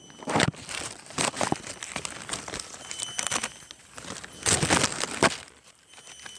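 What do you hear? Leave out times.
Plastic bag crinkling and rustling in irregular bursts as it is handled, with small freshly caught river fish inside it.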